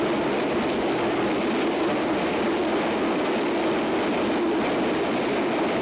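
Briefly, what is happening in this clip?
Freight train of boxcars rolling past close by: a loud, steady rumble and rattle of the wagons on the rails.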